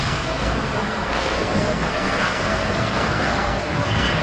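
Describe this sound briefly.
Ice hockey warmup ambience: a steady hiss of skates scraping the ice, broken by a few sharp knocks of pucks and sticks, with indistinct players' voices in the background.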